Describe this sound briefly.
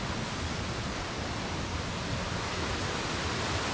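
Steady rush of a mountain creek's whitewater cascading over rocks below the trail.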